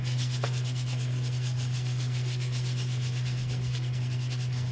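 Salt being dispensed by hand from a salt container over halved tomatoes in a cast iron pan: a fast, even rasping rattle that keeps up throughout, over a low steady hum.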